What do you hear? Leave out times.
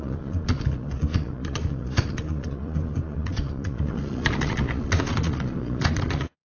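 Typing on a computer keyboard.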